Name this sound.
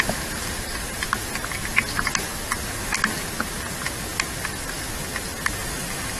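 raindrops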